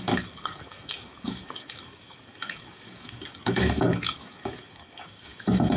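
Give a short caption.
Rice and curry being mixed by hand on a steel plate: soft wet squishing and small clicks.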